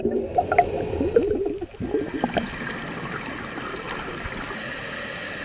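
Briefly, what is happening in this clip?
Underwater sound through a camera housing.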